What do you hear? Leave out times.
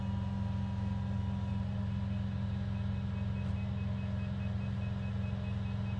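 The fire truck's Detroit diesel engine running steadily at idle.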